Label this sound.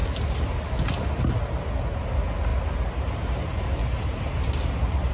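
knock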